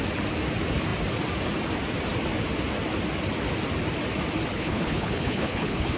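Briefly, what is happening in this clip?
Steady rush of water from a small cascade beside a hot spring pool.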